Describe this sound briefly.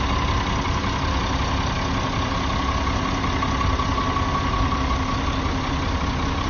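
A diesel engine idling steadily, a continuous low rumble with no change in speed.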